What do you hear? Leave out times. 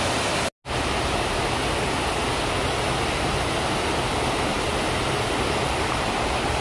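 Waterfall cascading over rock ledges: a steady rush of falling water.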